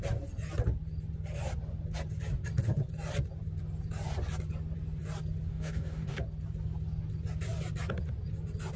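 Large knife slicing through the fibrous husk of a young green coconut, a quick scraping cut every second or so, over a steady low hum.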